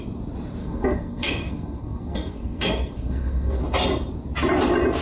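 Plate-loaded 45° leg press in use: the sled travelling on its rails and the loaded weight plates giving a series of light metallic clicks and clinks as the legs push and lower the load.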